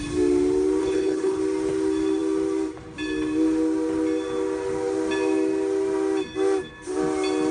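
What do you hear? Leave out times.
New Hope & Ivyland No. 40, a Baldwin 2-6-0 steam locomotive, rumbles slowly along the track.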